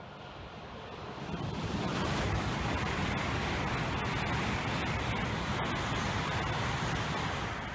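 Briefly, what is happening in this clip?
An E6-series Shinkansen passing through the station at speed without stopping.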